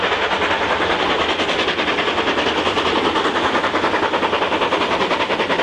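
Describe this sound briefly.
Steam train running past, its wheels clicking over the rail joints.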